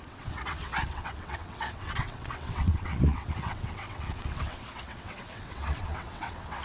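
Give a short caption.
A Dogo Argentino and a beagle play-fighting on grass: the sounds of two dogs wrestling.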